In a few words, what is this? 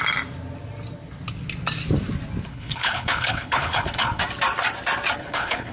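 spoon stirring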